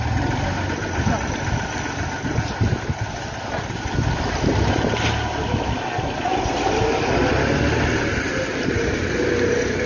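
Yanmar YM2610 compact tractor's diesel engine running steadily, with a wavering whine in the second half.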